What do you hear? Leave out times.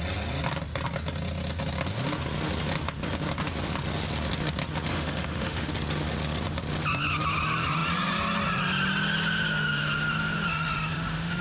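Volkswagen Gol hatchback engine revving at a drag-strip start line, with rough tyre noise as it launches.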